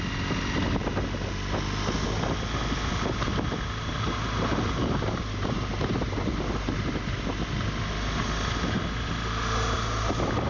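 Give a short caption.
BMW R 1200 GS boxer-twin engine running steadily while the motorcycle is under way, with wind buffeting the microphone.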